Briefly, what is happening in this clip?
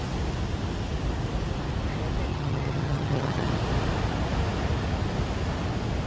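Heavy storm surf on the Pacific crashing against rocky cliffs.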